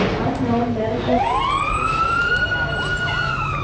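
Fire engine siren winding up: one wail that rises steeply about a second in, then holds and slowly falls.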